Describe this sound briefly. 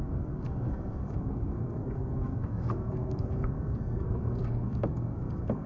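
A boat motor running steadily while the boat is under way, with water slapping against the hull in quick irregular taps.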